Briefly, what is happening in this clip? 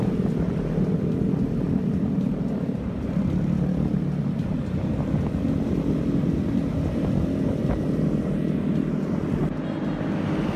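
Motor scooters running steadily at cruising speed, with engine hum that rises and falls slightly in pitch over road and wind noise.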